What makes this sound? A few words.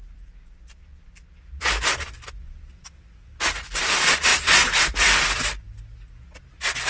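Lego bricks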